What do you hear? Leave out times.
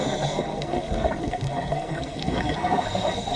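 Scuba regulator breathing underwater: exhaled bubbles rushing out in slow swells.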